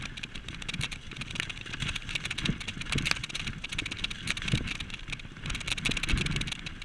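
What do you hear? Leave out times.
Mountain bike descending a rough dirt trail at speed: tyres running over dirt and roots, with many short rattles and clatters from the chain and frame over the bumps.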